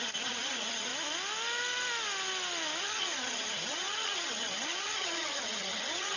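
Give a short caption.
Pneumatic die grinder with a flap wheel sanding down a lumpy aluminum weld: a hiss of air with a whine whose pitch sags and recovers again and again as the wheel is pressed onto the metal and eased off.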